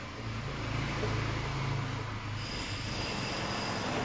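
A low, steady mechanical rumble, with a click at the very start and a faint high-pitched whine joining a little past halfway.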